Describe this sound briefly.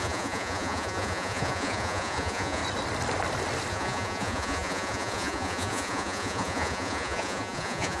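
River water flowing steadily over and around a low submerged concrete crossing, a continuous even rush with some trickling.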